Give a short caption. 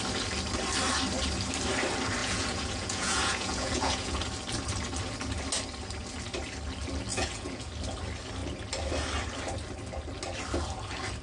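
Thick curry gravy sloshing and bubbling in a nonstick kadai as a spoon stirs it, with the spoon scraping and clicking against the pan.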